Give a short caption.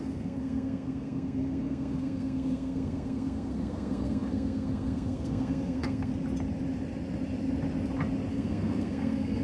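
Hyundai crawler excavator's diesel engine running steadily under load as its bucket digs into earth and rock, with a few scattered knocks and scrapes of stones.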